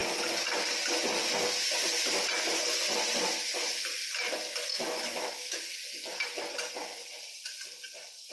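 Sliced bitter gourd and onions frying in oil in a metal kadhai, sizzling steadily while a perforated metal spatula stirs them, scraping and clicking against the pan in irregular strokes.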